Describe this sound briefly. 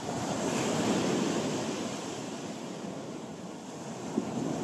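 Sea waves breaking on a beach, the surf swelling loud and fading away several times, with wind.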